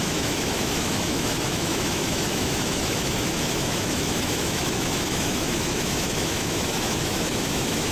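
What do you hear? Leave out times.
Waterfall: white water pouring steadily over rocks into a pool, an even rushing noise.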